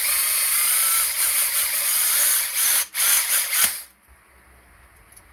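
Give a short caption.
Cordless drill running, driving a screw into the leaf-spring mount on a model truck's front axle.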